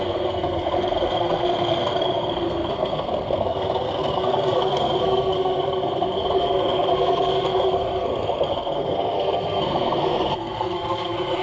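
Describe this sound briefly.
DCC sound decoder in an OO gauge model Class 37 diesel locomotive playing a steady diesel engine sound through its small loudspeaker as the model hauls a freight train.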